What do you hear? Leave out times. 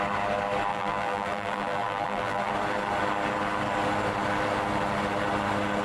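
Pilatus Porter ski-plane's engine and propeller, heard from inside the cabin during a landing on glacier snow.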